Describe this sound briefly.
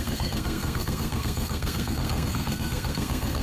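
One long, continuous burst of rapid automatic fire with a machine-gun clatter.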